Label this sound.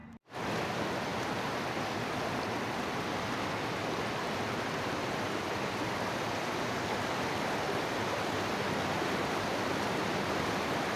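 river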